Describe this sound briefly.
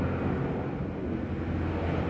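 Steady low engine drone.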